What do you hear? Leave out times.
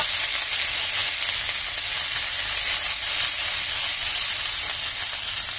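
Large snow-pea pods frying in oil in a nonstick frying pan: a steady sizzling hiss with many faint crackles and ticks.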